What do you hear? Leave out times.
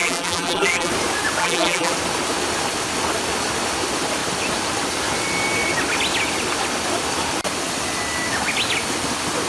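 River water rushing steadily.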